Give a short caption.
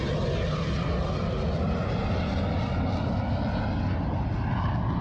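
Tomahawk cruise missiles launching one after another from a destroyer's vertical launch cells: the solid-rocket booster's loud, steady rushing noise, with a slow sweeping, phasing quality as the missile climbs away.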